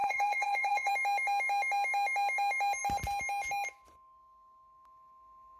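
A weather radio receiver's alarm beeping rapidly, about six beeps a second, over the steady 1050 Hz NOAA Weather Radio warning tone that marks a warning broadcast. There is a thump about three seconds in. The beeping then stops and the warning tone carries on alone, much quieter.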